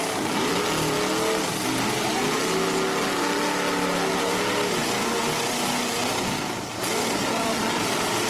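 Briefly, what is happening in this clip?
Several demolition derby cars' engines revving hard at once, their pitches rising and falling over one another as the cars push against each other and spin their wheels on the dirt.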